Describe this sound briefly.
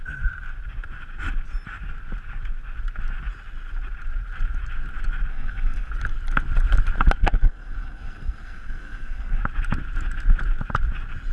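Mountain bike descending a rough enduro trail, heard from a camera mounted on the bike or rider: a continuous rumble of tyres and wind with a steady high buzz, broken by frequent sharp knocks and rattles as the bike hits bumps.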